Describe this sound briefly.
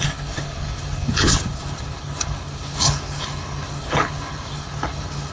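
A deck of tarot cards being shuffled by hand.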